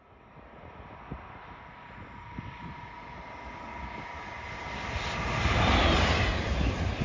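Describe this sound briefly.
A high-speed train approaching and rushing past.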